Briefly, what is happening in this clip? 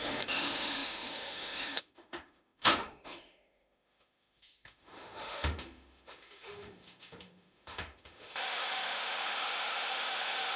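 Cordless drill boring into the sheet-steel frame of a PC case.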